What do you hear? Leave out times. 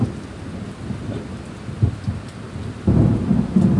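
Steady rain hiss with thunder rumbling.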